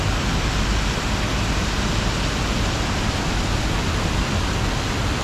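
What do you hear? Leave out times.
Steady outdoor city ambience: an even wash of noise with no distinct events.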